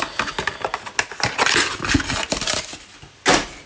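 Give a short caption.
Shiny wrapper of a football trading-card pack being torn open and crinkled in the hand, in irregular bursts of crackling.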